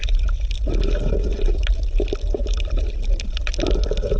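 Underwater water ambience: a steady low rumble with scattered bubbling and small irregular clicks.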